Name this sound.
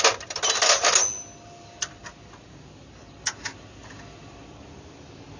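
hand tools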